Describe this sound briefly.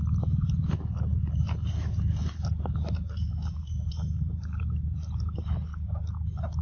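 Macaque chewing and sucking at a drink carton, making many small crackles and clicks over a steady low hum.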